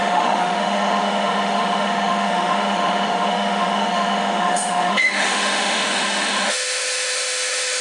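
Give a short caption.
Metal lathe running steadily, a motor hum with a steady whine, while the spinning steel pen body is hand-finished with a file, cloth and abrasive paper.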